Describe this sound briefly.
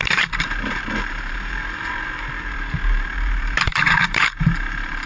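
Dirt bike engine running on a rough dirt trail, its pitch rising and falling with the throttle, with sharp knocks and clatters from the bike over bumps several times.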